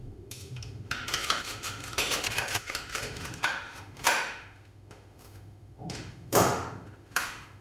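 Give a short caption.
Clicking and clattering of a PCIe sound card being taken apart by hand: a small screwdriver, screws, the metal bracket and the plastic shroud.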